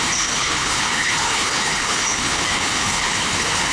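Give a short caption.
Fountain water jets splashing steadily into the basin as a continuous rushing hiss.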